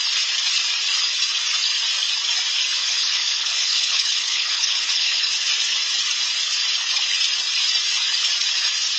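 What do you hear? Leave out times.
Steady splashing of water churned up in a small garden pond, heard through a Nest security camera's microphone.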